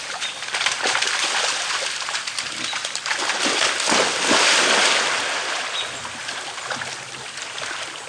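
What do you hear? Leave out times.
A deer wading through a flooded creek.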